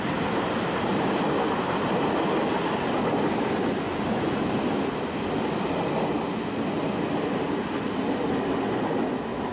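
London Underground Metropolitan line train running past on curved track, its wheels on the rails making a loud, steady noise.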